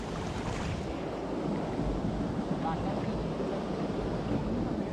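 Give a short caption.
Steady rushing and sloshing of water as a large fine-mesh shrimp net is pushed through shallow river water along the bank.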